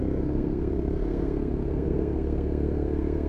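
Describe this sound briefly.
Motorcycle engine running at steady cruising revs while riding at about 50 to 60 km/h, with a dense low rumble.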